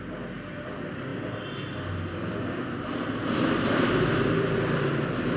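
A steady rumbling noise with a hiss, swelling louder about three and a half seconds in.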